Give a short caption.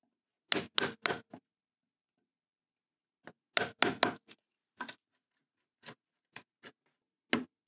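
Wooden-handled wood chisel being struck to chop out a slot in an old, rough wooden bench top. Quick blows come in bursts of four to six, with a short pause between bursts, about a dozen bursts in all.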